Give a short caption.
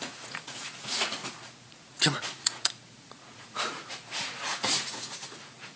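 Soft rustling and light bumps of a French bulldog puppy moving about on bed covers.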